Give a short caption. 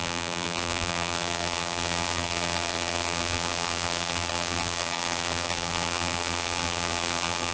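Band sawmill running steadily, its blade cutting a teak block on the carriage.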